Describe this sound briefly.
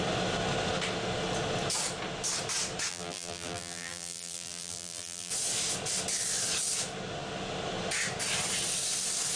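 Repeated bursts of hissing compressed air over a steady machine hum.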